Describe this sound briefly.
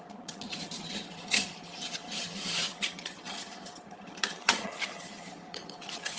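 Hobby knife blade cutting through thin food-packaging cardboard on a hard board: irregular scratchy strokes and small sharp clicks.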